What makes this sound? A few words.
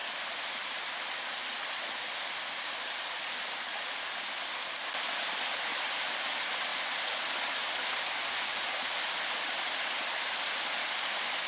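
running water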